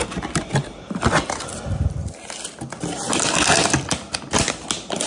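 Packaging being handled: a plastic anti-static bag crinkling and a cardboard box rustling, in irregular rustles and clicks. The loudest burst comes about three and a half seconds in.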